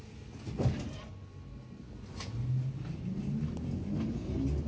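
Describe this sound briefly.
ZiU-682 trolleybus heard from on board: a low steady hum.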